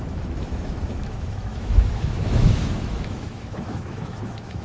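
Storm at sea: steady rain and wind over a low rumble, swelling into a louder roll of thunder about two seconds in.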